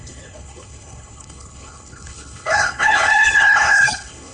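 A rooster crows once, a single call of about a second and a half that starts a little past halfway.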